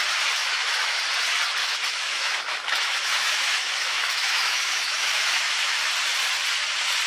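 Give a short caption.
Wind rushing over the microphone of a camera mounted on a moving motorcycle: a steady hiss at road speed, with the motorcycle engine faint underneath.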